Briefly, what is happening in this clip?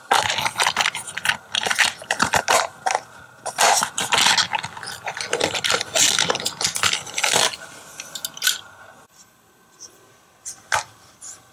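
Hot Wheels die-cast cars and a plastic playset being played with: cars rolling and clacking along the plastic track, with irregular clicks, scrapes and rattles as the plastic parts are moved and the set is folded shut.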